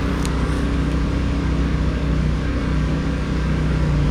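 A steady low mechanical hum with a faint sharp click about half a second in.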